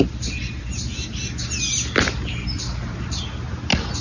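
Birds chirping faintly over a steady outdoor background, with one sharp smack about two seconds in and a smaller one near the end.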